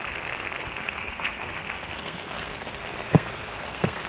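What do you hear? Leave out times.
Steady rain falling on wet pavement, an even hiss.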